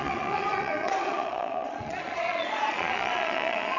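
Thuds of wrestlers hitting the ring canvas, a few sharp impacts ringing in a large hall, under raised, drawn-out voices.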